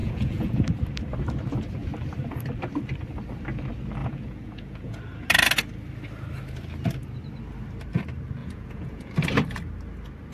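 Car heard from inside the cabin, driving slowly over rough dry reservoir bed: a steady low engine and tyre rumble with rattles and a few sharp knocks, the loudest about five and a half and nine and a half seconds in. The rumble fades near the end.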